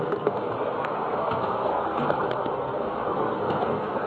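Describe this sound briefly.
Miniature 7.5-inch-gauge ride-on train running along its track: a steady rolling rumble and rattle of wheels on rails, with a few faint clicks.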